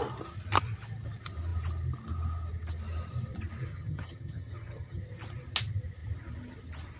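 A steady high-pitched insect drone in scrub forest, with short high chirps that sweep downward, repeating every half second to a second. A brief rustle at the very start and a low rumble of walking underneath.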